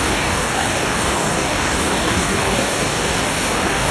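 A large waterfall in heavy flood, its muddy spate pouring down in a steady, loud, unbroken rush of water.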